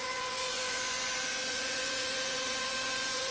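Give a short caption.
CNC router spindle running at speed, a steady high-pitched whine over a constant hiss.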